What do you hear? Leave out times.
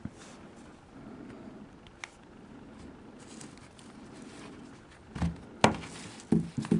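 Handling noise from two smartphones: a flip-cover phone case being shut and the phones being picked up and laid on a tabletop. It comes as scattered sharp knocks, taps and clicks.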